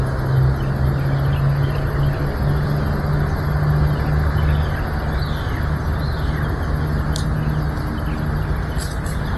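A steady low mechanical hum over a haze of noise, with two short clicks near the end.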